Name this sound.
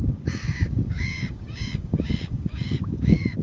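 bird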